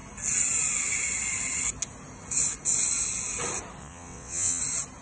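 Electric nail drill bit grinding away a large nail-art part glued to a fingernail, in four on-off bursts of high hissing grinding as the bit touches and lifts; the longest burst lasts about a second and a half, near the start. There is a short sharp tick about one and a half seconds in.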